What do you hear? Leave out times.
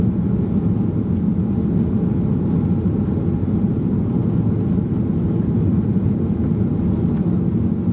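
Steady low rumble of a Boeing 737-800's CFM56 turbofan engines and the rushing airflow, heard inside the cabin from a seat behind the wing while the airliner climbs out just after takeoff.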